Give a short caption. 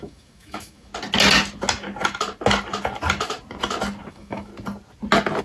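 Irregular clicks, rattles and knocks of hands working inside the opened plastic housing of an electric tobacco filling machine, pulling wires and connectors free and moving the control board.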